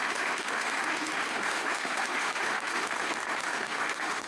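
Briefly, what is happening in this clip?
A roomful of people applauding steadily, many hands clapping, in thanks to departing board members.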